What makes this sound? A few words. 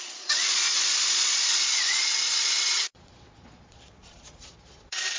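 table saw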